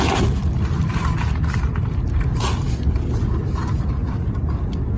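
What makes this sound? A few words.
packaging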